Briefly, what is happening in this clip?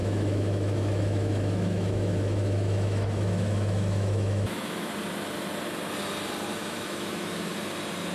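Wood-Mizer LT70 Wide bandsaw mill running with its band blade sawing through a log: a loud, steady low hum under a constant hiss.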